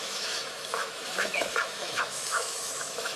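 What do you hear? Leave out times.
Black plastic spatula stirring and scraping corned beef fried rice in a nonstick frying pan, with short scrapes at uneven intervals over a steady sizzle.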